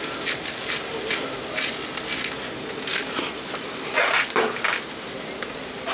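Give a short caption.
Beef burger patties searing over hot charcoal on a kettle grill.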